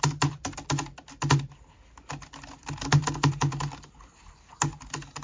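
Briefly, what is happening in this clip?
Typing on an Omoton KB066 Bluetooth keyboard: rapid clicking of its low-profile keys in bursts with short pauses between them, a clicky sound like a mechanical keyboard.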